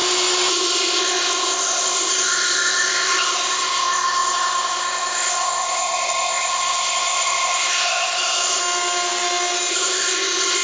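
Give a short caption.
CNC router spindle cutting a pocket into black acrylic sheet, running steadily with a high whine, with a shop vacuum hose drawing away the chips beside the cutter.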